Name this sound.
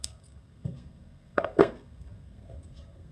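almonds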